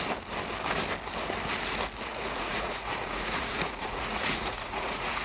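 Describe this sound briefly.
A soap-soaked mesh loofah squeezed by hand in thick soap foam: continuous wet squelching with dense crackling.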